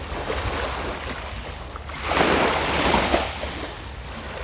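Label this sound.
waves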